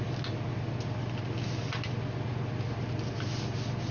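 A sheet of printer paper being folded and pressed flat on a table, giving a few faint ticks and rustles, the clearest about two seconds in, over a steady low hum.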